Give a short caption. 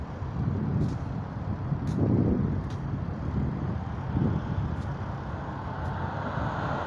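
City bus heard from inside: steady engine and road noise as it drives and slows.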